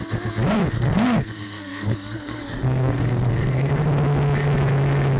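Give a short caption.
Quadcopter's brushless motors spinning DAL 6045 tri-blade propellers: a steady buzzing hum.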